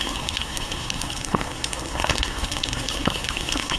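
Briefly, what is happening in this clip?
Underwater reef ambience heard through a camera's waterproof housing: a dense, continuous crackle of small sharp clicks over a faint water hiss.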